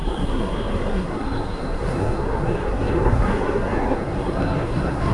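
KTM Duke 390 single-cylinder motorcycle riding in slow city traffic: steady engine and road noise mixed with the surrounding traffic. A few faint high tones come and go.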